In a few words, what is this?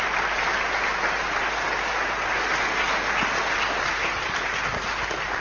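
audience applause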